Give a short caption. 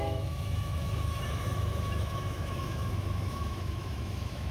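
Freight train passing close by.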